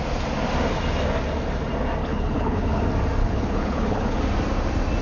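Helicopter flying at a distance, a steady low rumble.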